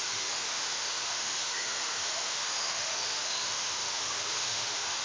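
Handheld hair dryer running steadily while hair is blow-dried.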